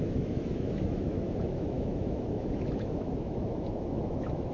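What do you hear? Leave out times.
Ocean surf washing on a beach.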